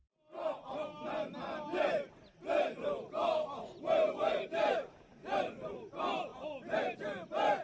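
A group of uniformed trainees chanting a running cadence together: short, loud shouts repeating two to three times a second, starting about half a second in.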